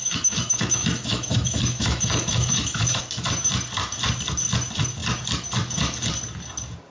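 Recording of dogs barking, played from a CD of animal noises, a dense run of barks that cuts off suddenly near the end.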